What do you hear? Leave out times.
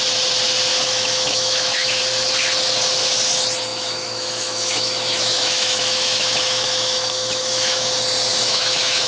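Bissell CleanView vacuum running steadily through its crevice tool, sucking jigsaw puzzle pieces off carpet. There is a constant motor whine, a rush of air that swells and eases as the nozzle moves, and scattered clicks as pieces go up the tool.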